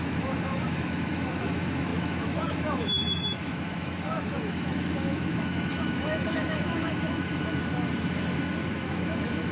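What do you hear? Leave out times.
Heavy diesel machinery running steadily amid street noise as a hydraulic excavator works on a building demolition.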